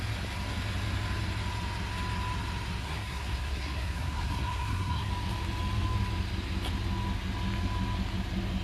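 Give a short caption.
1993 GMC Sierra K1500 pickup's engine idling, a steady, even low rumble.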